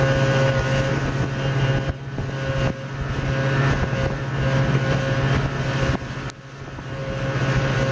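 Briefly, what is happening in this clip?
Snowmobile engine running steadily while under way, heard from on the move.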